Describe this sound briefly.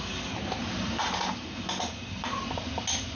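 Clicks and knocks of 3D-printed PLA plastic parts being handled and fitted together by hand.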